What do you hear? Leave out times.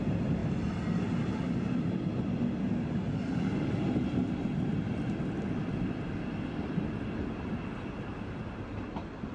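Electric locomotive hauling a double-deck regional train as it pulls away.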